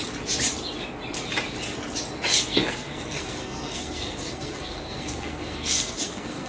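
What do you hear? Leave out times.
Eating sounds: soft chewing with small mouth clicks and smacks, scattered irregularly.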